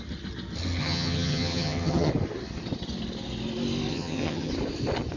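A motor vehicle engine running and revving up, its pitch rising about two seconds in before it settles back to a steady run.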